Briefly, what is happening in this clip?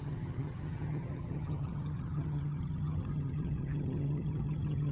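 Dodge Challenger Hellcat's supercharged 6.2-litre V8 idling steadily through an exhaust with the mid mufflers (resonators) deleted, keeping the factory X-pipe and factory mufflers.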